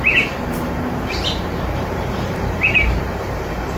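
Bulbuls chirping: three short, separate chirps over a steady low background hum.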